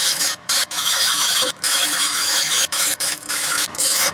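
King bench grinder's wheel grinding the teeth off a hardened steel bandsaw blade: a harsh, hissing grind that cuts out and back in abruptly many times and grows louder near the end, over the faint steady hum of the grinder's motor.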